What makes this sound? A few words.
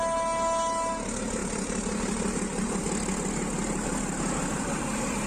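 train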